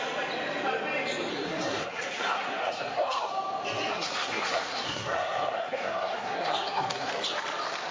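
A basketball bouncing on a hardwood gym floor in live game play, the bounces echoing around the hall, with voices of players and onlookers throughout.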